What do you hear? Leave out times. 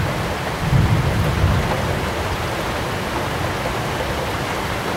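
Heavy rain pouring down in a steady hiss, with a few brief low rumbles.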